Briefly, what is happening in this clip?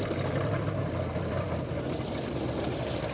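Formula Offroad car's engine running steadily at low revs as the car rolls slowly.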